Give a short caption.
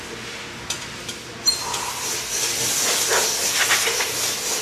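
Compressed air hissing in loud blasts that start and stop sharply from a powder coating fluidizer's air line.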